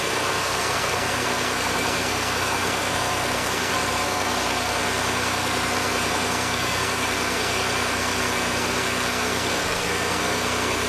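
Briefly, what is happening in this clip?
Chrysler 3.6 Pentastar V6 in a Dodge Grand Caravan idling steadily as it warms up on its first run after an oil filter housing and oil cooler leak repair.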